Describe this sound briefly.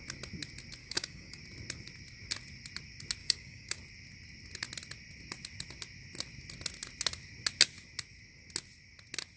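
Wood fire crackling, with many sharp, irregular pops and snaps from burning split logs. Behind it is a steady high trill of night insects.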